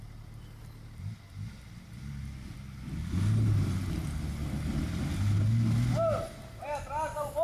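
Range Rover P38's engine revving under load in two surges as it crawls over rocks, then easing off. Near the end, short shouts from onlookers.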